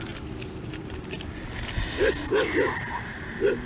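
Plastic clicking and rustling as a crankbait in its plastic blister package is handled over an open plastic tackle box, with a brief crinkling rush about halfway through. A few short faint calls sound in the second half.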